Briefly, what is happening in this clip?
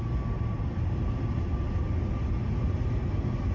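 Steady, loud road and wind noise inside a car cabin at highway speed, with wind rushing in through the car's broken windshield.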